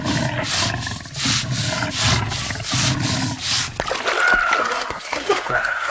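Rhythmic scrubbing strokes of a long-handled brush on a wooden floor, about two a second, stopping a little past halfway. Then a high creak that rises and falls comes back about every second and a half.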